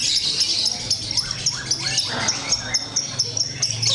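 Lovebird chattering: a fast run of high chirps repeated about four times a second, with a few short sliding notes among them, over a steady low hum.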